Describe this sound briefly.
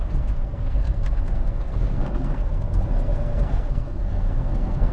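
Steady road noise inside a car's cabin while it drives along a rain-wet highway: a constant engine and tyre hum.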